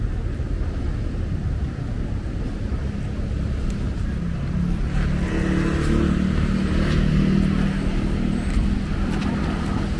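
A motor vehicle's engine passing by on the road, growing louder for a few seconds and then fading away, over a steady low rumble of street noise.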